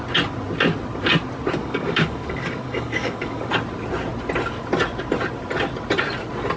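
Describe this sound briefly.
Metal spanner clicking and ticking on the nut of a cold-water tank's ball valve as it is undone, with water sloshing and dripping in the tank.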